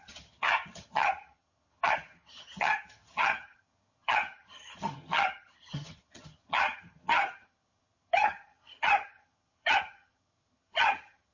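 Border collie barking at its own reflection in a mirror: sharp single barks, about fourteen of them, often in quick pairs, roughly one a second.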